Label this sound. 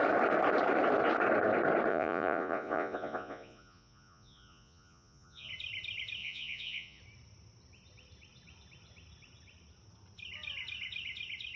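applause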